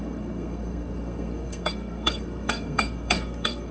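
Metal fork clinking against a plate: seven quick, ringing taps about three a second, starting about two seconds in.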